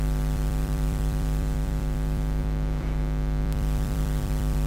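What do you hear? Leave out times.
Steady electrical hum with a stack of evenly spaced overtones, unchanging throughout.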